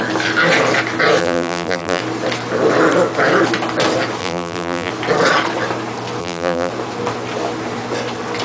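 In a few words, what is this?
puppy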